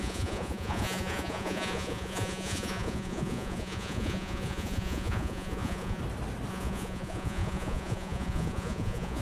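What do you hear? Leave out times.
Freight train tank cars and covered hopper cars rolling past close by: a steady rumble with the clickety-clack of steel wheels over the rail.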